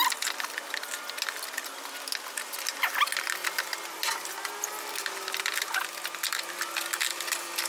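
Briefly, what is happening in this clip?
Scattered light clicks, taps and scraping of hands working a plastic air filter box and its hoses into position inside a Vespa Sprint 150's body.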